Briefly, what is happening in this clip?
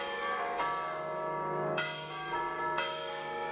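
A set of six church bells tuned in D, rung by hand in the Ligurian "a ducale" style and heard close up inside the belfry. Many strokes overlap in a continuous chime.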